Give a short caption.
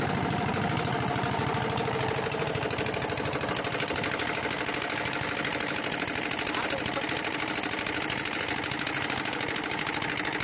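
Boat engine running steadily under way, a rapid, even pulsing.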